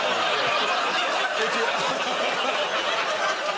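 Studio audience laughing, a sustained wave of crowd laughter that keeps going without a break.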